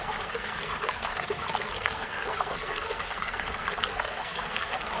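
A small stream babbling steadily.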